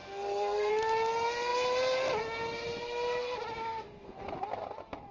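Formula 1 car's engine at full throttle. Its pitch climbs, drops sharply at an upshift about two seconds in and climbs again, then fades as the car pulls away.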